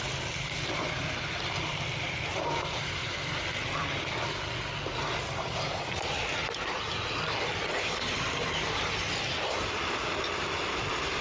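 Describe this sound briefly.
Wooden spatula stirring chicken pieces coated in curry paste in an aluminium pot, with scattered scrapes and knocks against the pot, over a steady low rumble.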